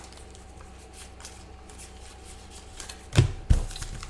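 Football trading cards being handled: faint rustling and light flicks of card against card, then a couple of soft knocks about three-quarters of the way through as a stack of cards is tapped on the table.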